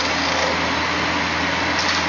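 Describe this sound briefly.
TYM T474 tractor's diesel engine running under PTO load to power the hydraulic pump of a Hardee Brush Tiger rotary cutter, while the cutter's blade shreds cedar branches with a constant whir and crackle of splintering wood.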